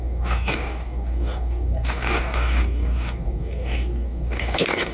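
Plastic spice packet crinkling and rustling as lemon pepper is spooned out of it, faint at first with louder crackles near the end.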